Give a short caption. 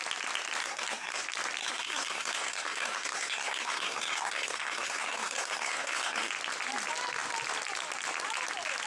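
Audience applauding steadily: dense clapping from many hands that keeps an even level without breaks.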